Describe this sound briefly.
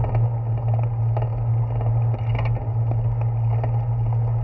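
Bicycle riding noise picked up by a handlebar-mounted GoPro: a steady low rumble of road vibration and wind on the camera.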